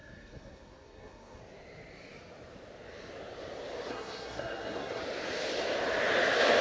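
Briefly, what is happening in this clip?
Mitsubishi F-2B fighter taking off on afterburner.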